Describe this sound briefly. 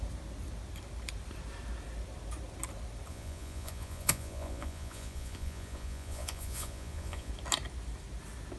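Scattered light clicks and taps at uneven intervals: circlip pliers and a circlip knocking against a bearing and its aluminium housing as the circlip is worked into its groove.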